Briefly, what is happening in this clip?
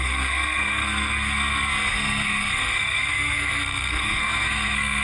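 Vehicle engine running under steady wind and road noise.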